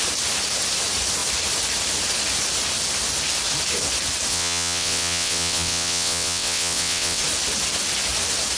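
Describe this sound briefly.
Steady rain falling in a thunderstorm.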